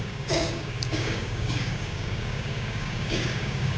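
A pause in a man's speech: a steady low hum of room noise picked up through the microphones, with a few faint short noises.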